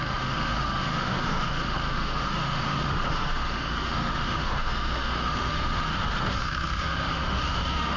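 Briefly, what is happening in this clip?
A 14 hp rental kart engine running hard under race load, its note rising and easing in turn.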